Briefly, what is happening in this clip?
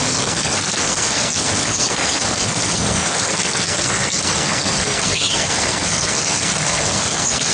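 Steady rain, a dense patter of drops with many sharp individual drips hitting a surface.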